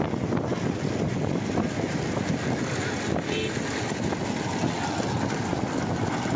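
Steady wind buffeting the microphone, a dense low rumble with little change in level.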